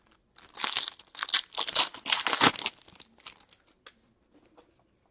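Foil trading-card pack wrapper crinkling and tearing for about two seconds, then a few faint ticks as cards are handled.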